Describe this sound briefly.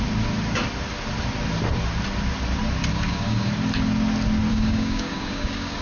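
Close-up eating sounds of oysters: scattered small clicks of oyster shells knocking against each other and the foil tray as meat is picked out, over chewing and mouth sounds.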